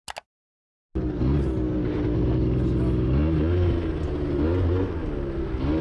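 A short click in about a second and a half of silence, then a Suzuki LT80 quad's small two-stroke engine running and revving up and down several times.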